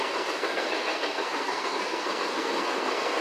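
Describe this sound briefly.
Freight cars of a CSX manifest train (boxcars, tank cars and covered hoppers) rolling steadily past at speed: a continuous loud rolling rumble of steel wheels on rail, with faint high-pitched squeals coming and going.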